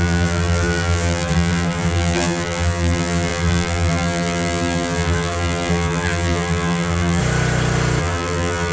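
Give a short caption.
Small Briggs & Stratton 13.5 hp petrol engine of a 1-ton mini excavator running steadily under load while digging, its pitch wavering as the hydraulics work.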